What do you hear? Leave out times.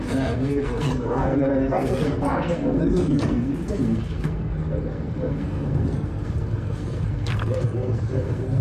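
Knife slicing leeks on a plastic cutting board.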